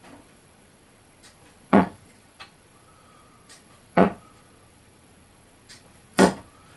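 Three steel-tip darts striking a Winmau Blade bristle dartboard one after another, each a sharp thud, about two seconds apart.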